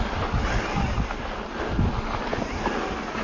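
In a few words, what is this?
mountain bike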